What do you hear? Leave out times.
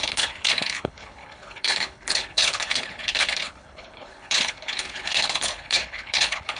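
Glass marbles rolling and clattering down a plastic marble run, clicking against the tube joints and chutes and dropping into plastic catch bowls. The clatter comes in bursts of rapid clicks with short pauses between runs.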